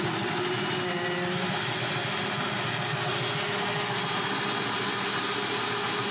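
Drill running steadily with a diamond drill bit grinding into wet porcelain tile.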